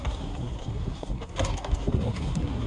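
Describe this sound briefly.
Mountain bike riding fast down a dirt trail.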